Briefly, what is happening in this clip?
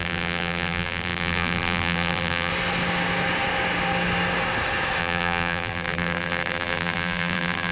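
Business jet's twin rear-mounted turbofan engines running at taxi power.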